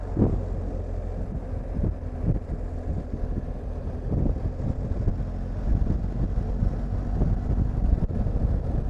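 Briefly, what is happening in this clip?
BMW R 1250 GS Adventure's boxer twin running while riding, a steady low engine note under gusty wind buffeting on the camera microphone.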